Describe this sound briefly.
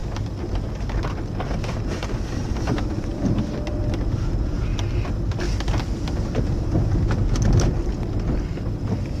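Inside a Mercedes car driving slowly over a rough, wet construction-site surface: a steady low rumble of engine and tyres, with scattered clicks and knocks from the uneven ground.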